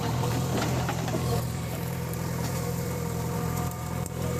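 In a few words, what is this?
backhoe loader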